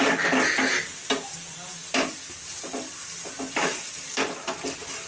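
Steel spoon clinking and scraping against a tawa while pressing a paratha, with several sharp, irregularly spaced clicks.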